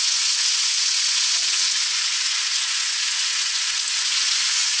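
Onions and tomatoes sizzling steadily in hot oil in a steel pan as they sauté, an even frying hiss.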